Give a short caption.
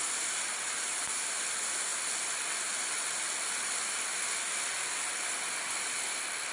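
Kärcher K2 Compact pressure washer's jet spraying water onto a rough concrete wall: a steady hiss.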